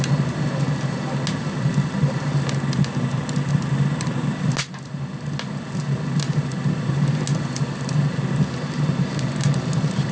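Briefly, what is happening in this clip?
Paper and cardboard fire burning in a stove, crackling: scattered sharp pops over a steady low background.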